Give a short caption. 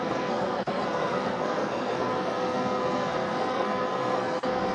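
Car cabin at very high speed: a loud, steady rush of wind and road noise with a steady hum of several held tones.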